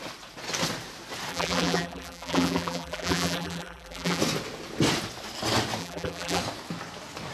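Footsteps crunching over broken tiles and rubble on a concrete floor, about nine steps at a steady walking pace.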